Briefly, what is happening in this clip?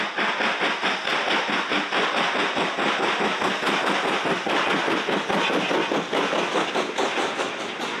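British Railways Standard Class 9F 2-10-0 steam locomotive working hard, its single-chimney exhaust beating in a steady, even rhythm that grows louder as it approaches. A steady hiss comes first.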